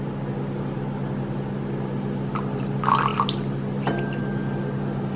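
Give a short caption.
A low steady hum.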